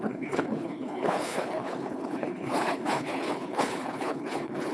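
A person eating: chewing and handling food, with an irregular run of short crackling and rustling noises.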